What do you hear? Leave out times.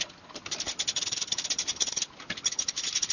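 Ratchet wrench clicking in quick runs on a car transmission's shifter.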